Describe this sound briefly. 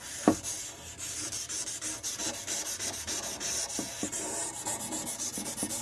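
Sandpaper rubbed by hand along a painted bicycle fork, scratchy back-and-forth strokes in two long stretches with a few knocks, taking the old paint down.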